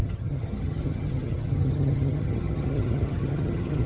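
Semi truck's diesel engine running steadily in the cab as it drives. The low engine note breaks briefly about one and a half seconds in, then carries on.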